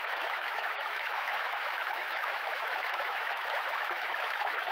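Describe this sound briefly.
Shallow stream running over stones.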